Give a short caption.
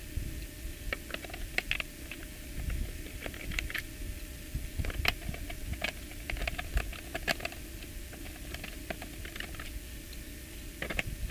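Phillips screwdriver unscrewing the screws from the plastic bottom casing of a Yamaha M4 mixer: scattered small clicks and taps.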